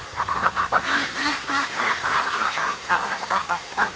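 A flock of domestic ducks quacking, with many short, overlapping quacks throughout. About a second in comes a run of about five lower quacks in quick succession.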